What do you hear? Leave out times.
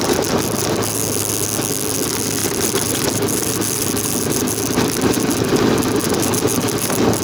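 Motorcycle riding at a steady speed along a bumpy dirt track: a steady low engine rumble without breaks.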